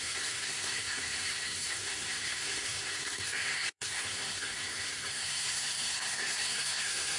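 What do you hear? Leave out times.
A plastic spoon scraping and clicking faintly in a small metal cup of ice cream, over a steady hiss.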